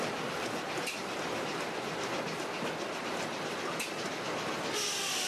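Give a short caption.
Belt-driven circular sawmill at work.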